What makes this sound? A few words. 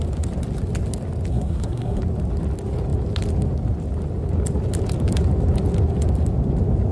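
fire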